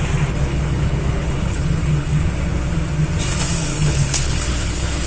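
Thickened coconut burfi mixture sizzling faintly in the pan over a steady low hum, with a single click a little past the middle.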